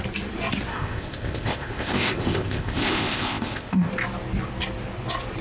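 A person chewing and smacking their lips while eating fried instant noodles and rice by hand, with scattered small wet clicks and one louder smack about one and a half seconds in.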